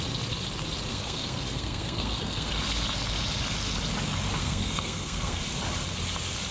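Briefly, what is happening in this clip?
Slices of meat sizzling in hot oil in a large steel wok, stirred and scraped with a long steel wok spatula that clicks against the pan now and then, over a steady low rumble.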